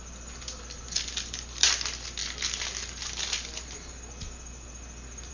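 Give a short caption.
Trading cards being handled: scattered short swishes and crinkly scrapes as cards are slid through the hand and laid down on a stack, with a steady low hum underneath.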